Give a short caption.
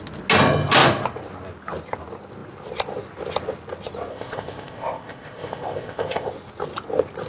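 Coal fire crackling and popping.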